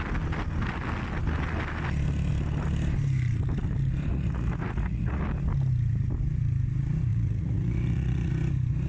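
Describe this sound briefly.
Motorcycle engine running steadily while riding along a hill road, its pitch rising and falling a little with the throttle.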